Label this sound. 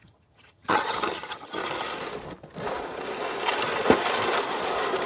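snow shovel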